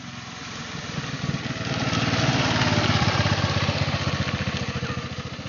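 Motor scooter engine running as it rides past: it grows louder as it approaches, is loudest about two to four seconds in, then fades as it moves away.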